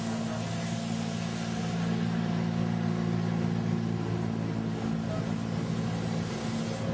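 Street sweeper running close by: a steady engine drone with an even hiss over it.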